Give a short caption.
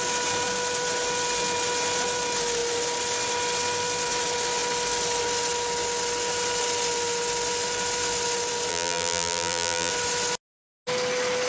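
Pumpkin seed harvester running: a steady mechanical hum with a constant whine.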